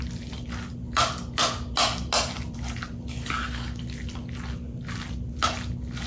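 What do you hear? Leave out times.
Metal fork stirring chicken salad in a mixing bowl.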